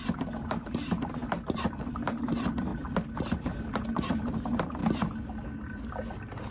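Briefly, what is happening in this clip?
Hand-pumped vacuum fluid extractor drawing engine oil up through the dipstick tube: irregular gurgling pops as oil and air go up the hose into the bottle.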